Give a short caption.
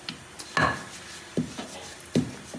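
Wooden rolling pin knocking and rolling on a stone rolling board as thin dough rounds for momo wrappers are rolled out.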